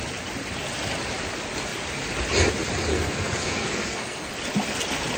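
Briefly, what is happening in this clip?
Calm sea water lapping and sloshing at the shore, a steady wash of water noise.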